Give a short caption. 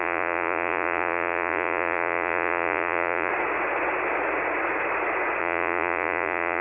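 Hiss of an amateur radio transceiver receiving single-sideband on an empty channel in the 40-metre band, with a faint steady whistle in the noise.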